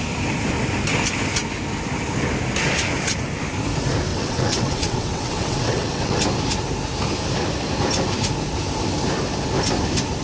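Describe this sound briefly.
Cut-tobacco packaging machine running.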